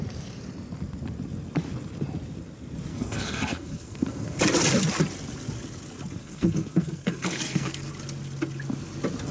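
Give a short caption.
Water trickling and pouring, in keeping with a bass boat's livewell being pumped out, under indistinct voices and scattered knocks.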